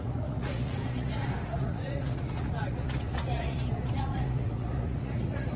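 Steady low hum of supermarket glass-door freezer cases running, with faint voices mixed in.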